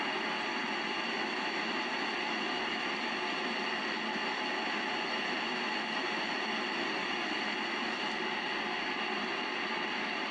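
Steady hiss of an open receiver with no station coming through: the Yaesu FT-847 tuned to the ISS downlink around 437.79 MHz, waiting for a reply.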